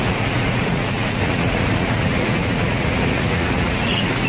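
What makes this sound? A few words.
insects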